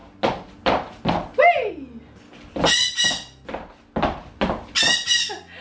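High-heel footsteps on a hardwood floor: sharp heel clicks about two a second, broken by brief high-pitched sounds twice in the middle.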